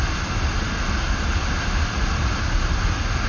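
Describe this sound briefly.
A sheet of water rushing up a FlowRider FlowBarrel wave machine, heard close to the water: a steady, loud rush with a deep rumble underneath.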